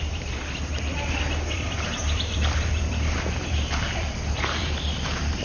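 Insects droning steadily in the trees, with footsteps on a dirt path about twice a second and a low steady rumble underneath.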